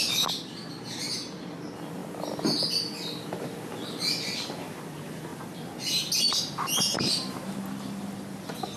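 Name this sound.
bird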